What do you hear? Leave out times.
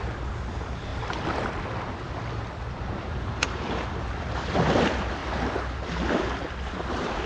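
Wind buffeting the microphone over small waves washing onto the sand.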